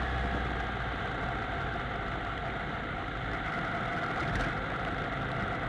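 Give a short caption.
Kawasaki ZX-10R's inline-four engine running at low revs in traffic, under a steady hiss of wind and road noise.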